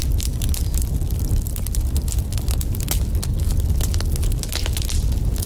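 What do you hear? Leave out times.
Wood campfire crackling.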